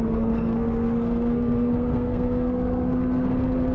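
Benelli 600i motorcycle engine pulling hard at highway speed, its note rising slowly and steadily as the bike accelerates, with wind rushing over the helmet microphone.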